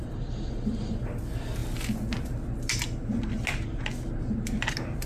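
Scattered small clicks and taps from multimeter test probes being handled and touched to a car battery's terminals, the sharpest about three and a half seconds in, over a steady low hum.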